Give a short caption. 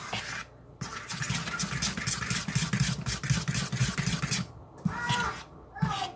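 Spoon stirring thin batter in a bowl. A few single knocks of the spoon on the bowl come first.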